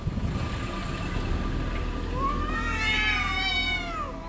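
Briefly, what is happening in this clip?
Two male cats caterwauling at each other in a territorial standoff: long, drawn-out yowls that waver up and down in pitch, in several bouts with short pauses between them.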